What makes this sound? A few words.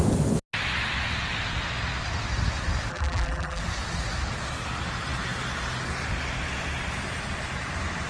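rain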